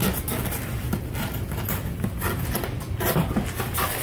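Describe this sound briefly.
Scissors snipping and hands rubbing new headliner fabric on its board, in irregular small clicks and rustles.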